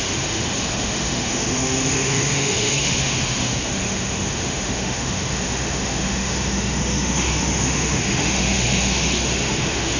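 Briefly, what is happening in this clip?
Vehicle engines running steadily as cars pass slowly around a stuck truck, over a steady hiss.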